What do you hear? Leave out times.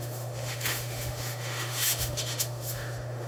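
A few light clicks and rubs as a Zippo lighter in its metal gift tin is handled and put away, over a steady low hum.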